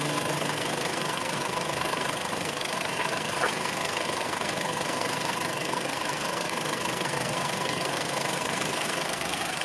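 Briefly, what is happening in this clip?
1996 Mitsubishi Pajero's 2.8-litre 4M40 turbo-diesel engine idling steadily.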